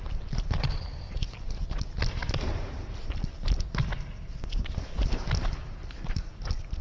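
Sneakered footsteps on a hardwood gym floor: running strides broken by quick two-step braking stops of a deceleration drill, as irregular sharp steps throughout.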